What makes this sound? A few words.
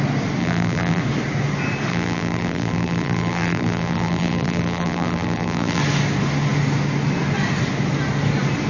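refrigerator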